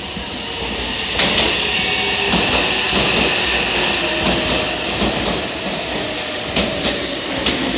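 Red Meitetsu electric train running slowly through the station platform, with a steady rumble, a few sharp clicks of wheels over rail joints, and a high squeal from about one and a half seconds in. Near the end, lower squeals fall slowly in pitch.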